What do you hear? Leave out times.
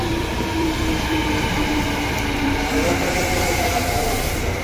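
Seibu 2000 series electric train heard from on board: a steady rumble of wheels and car body with a whine of several steady electric tones from the traction equipment.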